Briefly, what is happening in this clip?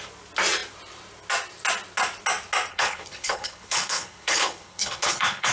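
Kitchen knife finely mincing garlic on a wooden cutting board.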